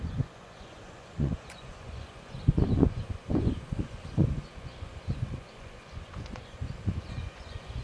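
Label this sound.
bird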